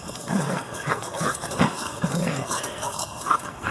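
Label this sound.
dog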